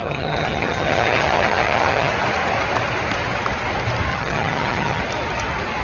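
Large football stadium crowd: a steady din of many voices with clapping, swelling a little between a half and two and a half seconds in.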